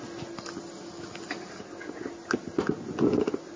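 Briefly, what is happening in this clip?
Philips Avent SCF870 steamer-blender steaming, a faint steady hum with scattered small clicks and knocks.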